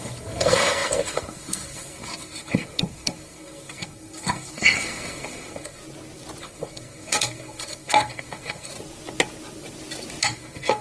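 Scattered small clicks and knocks of a hand tool and gloved hands working at a plastic coolant tank's hose connection, with a brief rustle about half a second in.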